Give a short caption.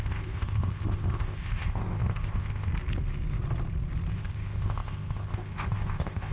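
An e-mountain bike riding a gravel track: tyres crunching over loose stones, with a steady low rumble of wind on the microphone and scattered clicks and rattles from stones and the bike.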